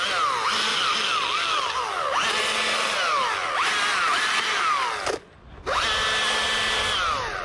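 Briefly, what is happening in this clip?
Chainsaw running in four cutting bursts into dead fir wood.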